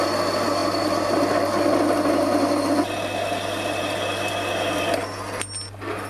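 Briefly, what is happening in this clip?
Horizontal metal-cutting bandsaw running, its blade cutting through a metal tube with a steady rasping sound over the motor hum.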